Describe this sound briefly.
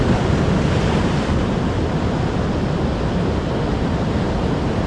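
Sea surf breaking and washing over a rocky shore: a steady rush of water that swells louder now and then as waves break.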